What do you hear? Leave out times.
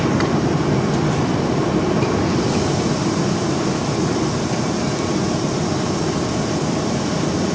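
Steady, loud din of running machinery on a steel-wire (PC strand) production floor, a continuous mechanical hum and rush that does not change.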